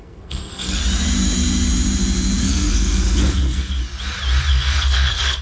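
Cordless drill with a 2.5 mm bit drilling out the rivet heads on a seatbelt buckle receiver. The motor starts under half a second in with a steady whine, rises a little in pitch near the middle, then wavers as the bit bites into the rivet, and stops just before the end.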